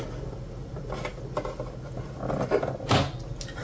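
Handling noise from hands pushing and pulling jammed TPU filament through the plastic feeder parts of an opened Anycubic ACE Pro: light rubbing and small clicks, with one sharper click about three seconds in, as the tangled filament is worked loose.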